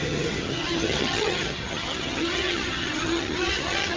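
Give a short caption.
Several 1/8-scale nitro RC buggies with .21-size two-stroke glow engines racing, their high-pitched engines revving up and easing off through the turns, the pitches weaving over one another.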